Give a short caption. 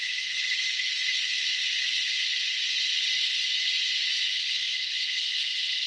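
Cicadas singing in chorus: a loud, steady, high-pitched buzz with a clear whistle-like tone running through it.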